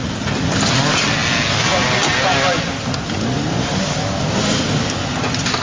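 Motorcycle engines running steadily in the background, a continuous low rumble, with a few sharp clicks and people talking.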